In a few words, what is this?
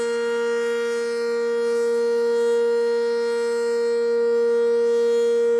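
warning siren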